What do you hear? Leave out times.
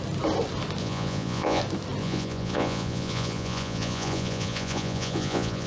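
Idli and bread pieces frying gently in oil in a frying pan, stirred and tossed with a spatula: a faint steady sizzle with a few knocks of the spatula against the pan.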